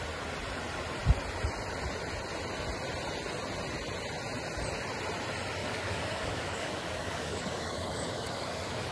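Steady rushing of a river running over rocks, with a brief low bump about one and a half seconds in.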